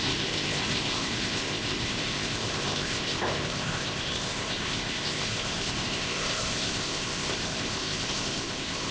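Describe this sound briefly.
Boneless chicken thighs searing in butter and olive oil in a skillet, a steady sizzle.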